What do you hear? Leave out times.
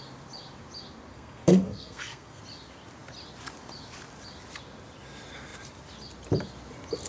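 Glock field knives thrown into a wooden board, each sticking with a sharp thunk.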